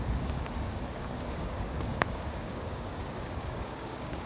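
Steady low rumbling noise on the microphone of a camera carried while walking outdoors, with one sharp click about two seconds in.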